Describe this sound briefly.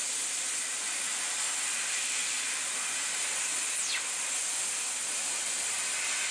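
Fiber laser cutting machine cutting thin sheet metal: a steady, loud hiss of the assist-gas jet from the cutting nozzle, swelling slightly now and then.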